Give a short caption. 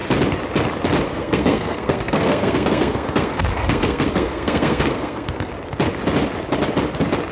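Fireworks display: a rapid, unbroken barrage of aerial shell bangs and crackling, the reports following one another too fast to count.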